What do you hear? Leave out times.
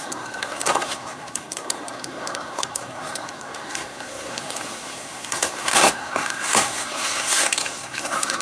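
Crumpled kraft packing paper rustling and crinkling as it is handled and pulled out of a cardboard shipping box, with scattered knocks and clicks.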